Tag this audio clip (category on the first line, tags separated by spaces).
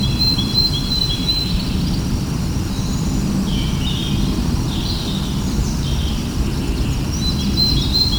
Soundscapes > Nature
data-to-sound sound-installation phenological-recording nature field-recording weather-data modified-soundscape Dendrophone raspberry-pi natural-soundscape alice-holt-forest soundscape artistic-intervention